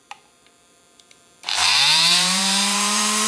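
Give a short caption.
A small electric blade coffee grinder's motor runs.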